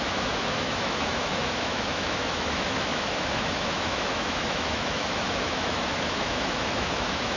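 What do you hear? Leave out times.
Canyon stream rushing over rocks, a steady hiss of running water.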